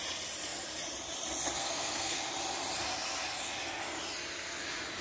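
A steady, even hiss with no distinct tones or knocks.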